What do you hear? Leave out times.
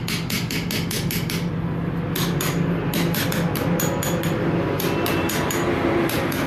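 Hand tools working on a tractor engine block: rapid metallic clicking in repeated short runs.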